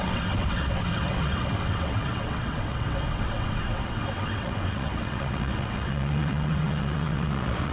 Sound effects > Vehicles
Cardiff - Ambulance Drive By
Just a quick iPhone recording of a passing ambulance in Cardiff city centre.